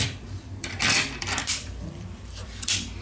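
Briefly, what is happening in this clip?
A few sharp clicks and taps.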